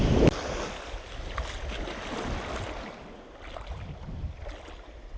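Sea waves breaking on rocks, with wind on the microphone, cutting off abruptly about half a second in. Then quieter wind buffeting and gentle lapping water, with a few faint ticks.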